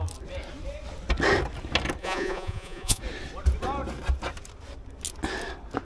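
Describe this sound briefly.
Loose coins clinking together in short, scattered clicks as they are gathered up by hand from a car's boot floor.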